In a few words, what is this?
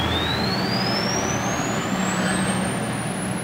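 test tone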